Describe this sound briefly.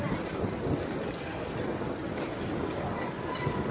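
Outdoor street noise.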